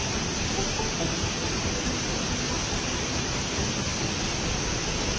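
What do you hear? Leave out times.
Water pouring over a concrete weir and rushing down its spillway, a steady, unbroken rush.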